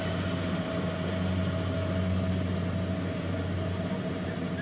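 Kubota combine harvester's diesel engine running at a steady low hum as the machine cuts and threshes rice.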